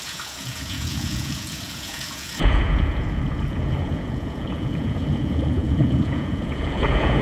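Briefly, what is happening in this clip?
Water running from a bathtub spout.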